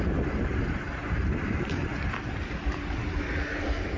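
Wind buffeting the microphone, with an uneven low rumble, and two light clicks about two seconds in.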